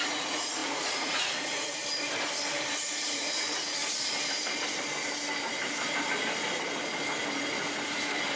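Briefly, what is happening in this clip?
Freight train wagons rolling past close by: a steady, loud noise of wheels on rail, with constant high squealing tones from the wheels.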